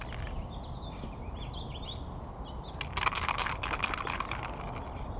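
An aerosol spray-paint can being shaken, its mixing ball rattling in a dense burst for about a second and a half, starting about three seconds in. Faint bird chirps come before it.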